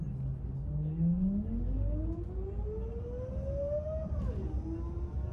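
City bus with a ZF Ecomat automatic gearbox accelerating, heard from inside the cabin: a loud transmission whine climbs steadily in pitch over a heavy engine rumble, then drops sharply about four seconds in as the gearbox shifts up, and starts rising again.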